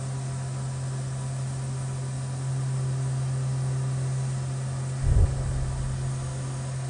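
Tormach CNC mill's spindle running at 8,000 RPM through a light finishing pass with a 1/2-inch bull-nose end mill: a steady hum under a constant hiss of coolant spray. A brief low thump about five seconds in.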